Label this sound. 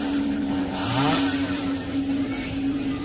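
chainsaw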